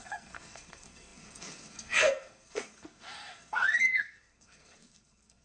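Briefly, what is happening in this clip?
Kitchen tap running into a stainless-steel sink while girls rinse and spit out a mouthful of cinnamon, with short coughs and splutters.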